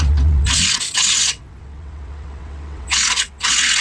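A ratchet tool working the bolt of a 1997 Jeep Wrangler TJ's rear shock absorber, in two bursts of about a second each, one near the start and one near the end.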